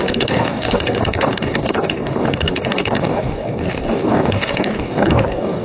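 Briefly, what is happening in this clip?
A Fuji Thrill LTX mountain bike running fast downhill over dirt singletrack: tyres on the dirt, with irregular rattles and knocks as it goes over bumps.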